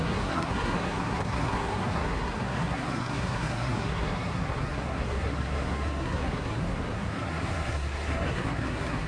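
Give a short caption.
Busy city street traffic, heavy vehicles such as buses and trucks running past in a steady rumble.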